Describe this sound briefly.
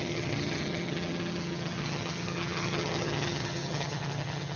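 Lifted mud trucks on tractor tires doing burnouts: big engines held at high, steady revs, loud.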